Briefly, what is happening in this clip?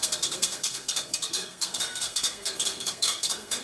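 Whisk beating a thickening emulsion sauce in a stainless steel saucepan, a quick, steady run of clinks and scrapes of metal on the pan.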